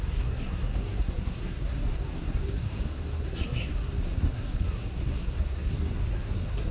Taipei Botanical Garden, Taiwan - In the Park
In the Park, Sony PCM D50 + Soundman OKM II
台北市 (Taipei City), 中華民國